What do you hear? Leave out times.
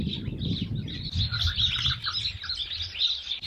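A flock of small birds chirping at once, a dense chatter of short calls, over a low rumbling noise.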